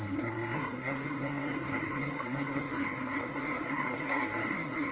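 Lada demolition-derby car's engine running steadily with the car standing still, heard loud from inside the stripped cabin.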